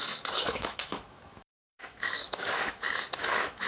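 Hand-operated vegetable chopper worked in quick repeated strokes, a rasping whirr about two or three times a second, as its blades chop onion, green chillies, garlic and ginger. The strokes break off for a moment about one and a half seconds in, then carry on.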